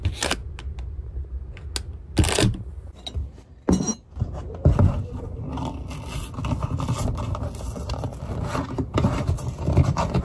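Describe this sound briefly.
Food packaging being handled on a desk: a plastic wrap packet crinkling and a paper juice carton being opened, with scattered knocks and taps.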